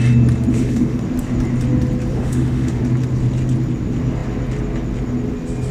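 Light, irregular taps and knocks on a shallow panning dish as finely ground pyrite is washed with water to check for gold grains, over a low steady hum.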